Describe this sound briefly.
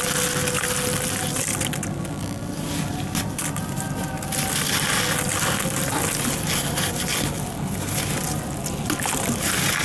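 Hands crumbling and squeezing wet red dirt lumps in a bowl of muddy water: gritty crumbling, squelching and sloshing.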